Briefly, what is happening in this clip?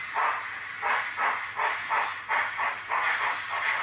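Simulated steam-locomotive sound from two double-headed brass model steam locomotives: a hiss of steam.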